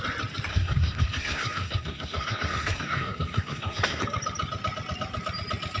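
Field ambience: a steady high-pitched trilling chorus with a low, uneven rumble underneath.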